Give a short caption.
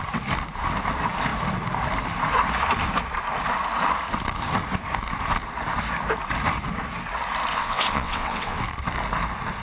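Wind buffeting the microphone of a camera mounted on a stand-up paddleboard's deck, over the continuous rush and splash of water as the board rides a breaking wave.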